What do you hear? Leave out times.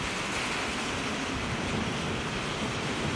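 Strong thunderstorm wind blowing hard and steadily, with gusts buffeting the microphone in an uneven low rumble.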